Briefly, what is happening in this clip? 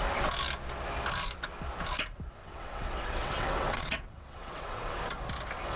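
Ratchet with a 14 mm socket clicking in short, irregular strokes as the oil drain bolt, fitted with a new copper crush washer, is tightened into the oil pan. A steady background hum runs underneath.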